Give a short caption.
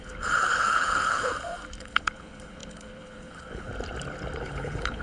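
Scuba diver breathing through a regulator underwater.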